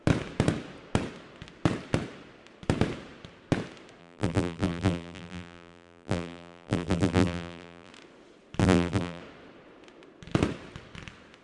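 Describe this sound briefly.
Aerial fireworks going off in rapid volleys of loud bangs, each trailing off in an echo.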